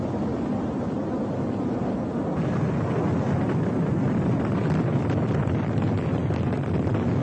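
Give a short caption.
Rocket launch.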